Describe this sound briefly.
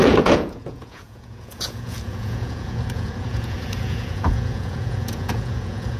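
Portable dehumidifier running in a closed wood kiln, a steady low hum.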